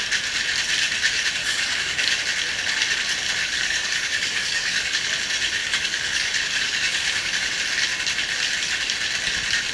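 Ice rattling inside a metal cocktail shaker being shaken hard, a fast steady rattle that does not break, as the drink is chilled, mixed and aerated.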